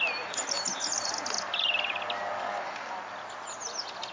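Songbirds singing in short phrases of high chirps and trills: a quick trill about two seconds in and a run of falling chirps near the end, over a steady outdoor hiss.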